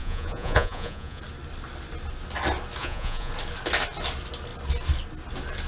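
Foil-wrapped 2015 Panini Prizm football card packs crinkling and rustling as they are lifted out of their opened cardboard box and handled, in a few short, scattered bursts.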